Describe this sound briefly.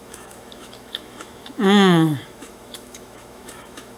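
Close-miked eating sounds: scattered mouth clicks and smacks as french fries are picked up and chewed.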